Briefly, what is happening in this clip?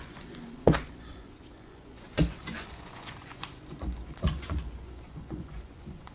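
Scattered knocks and taps as a tractor's hydraulic belly pump, sitting on a wooden block atop a floor jack, is shifted and worked into position by hand.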